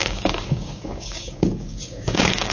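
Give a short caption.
Blocks of gym chalk crushed and crumbled in bare hands: a run of irregular, crisp crunches and crackles as chunks snap apart and break down into powder.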